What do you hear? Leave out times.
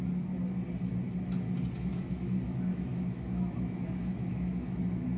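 Steady loud drone of aircraft and ground machinery on an airport ramp, with a constant low hum.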